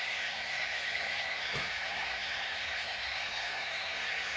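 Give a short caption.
HO-scale model train running on the layout: a steady whirring, rolling noise.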